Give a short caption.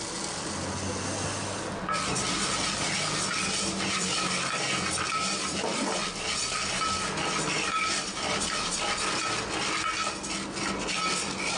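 Melted butter sizzling in a pot.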